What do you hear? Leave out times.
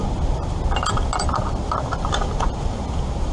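Wrench working the carburetor mounting bolts on a Farmall H tractor: irregular metal clicks and ticks as the bolts are tightened, coming in small bunches with gaps between.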